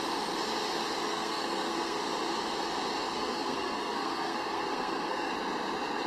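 Steady hum and hiss from a Kawasaki R68A subway train standing at the station platform.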